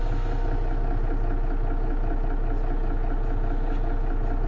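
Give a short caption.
Mercedes-Benz Citaro Facelift city bus engine running steadily, heard from on board, a loud low hum with no revving.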